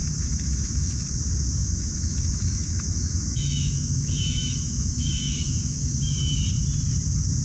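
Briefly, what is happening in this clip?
Riverside ambience: a steady high insect drone over a low rumble.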